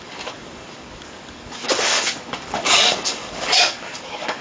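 Packaging being handled: a few short rustling, scraping bursts as a small accessory box is taken out of a styrofoam shipping box, the loudest just under four seconds in.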